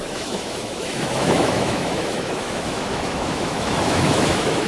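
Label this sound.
ambient noise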